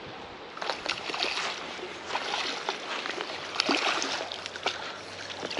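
A hooked smallmouth bass splashing and thrashing in shallow river water as it is reeled in on a spinning reel, a string of irregular splashes with the strongest about four seconds in.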